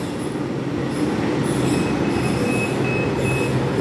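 Small 9-volt DC submersible water pump running steadily with a low hum as it pumps hot water out to the dispenser outlet.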